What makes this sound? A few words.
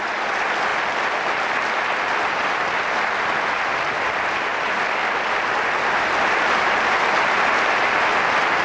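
applause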